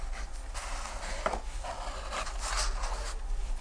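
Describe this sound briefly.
A modeling tool scratching and scraping into soft terra cotta air-dry clay in short, irregular strokes.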